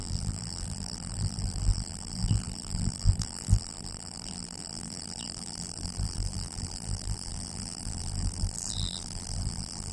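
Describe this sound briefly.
Steady insect chorus in the grass, two even high pitches held without a break, over irregular low thumps and rustles.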